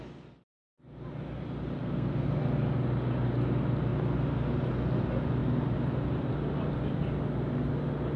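Diesel engines of parked fire trucks running at idle, a steady low rumble. It fades out to silence for a moment about half a second in and comes back.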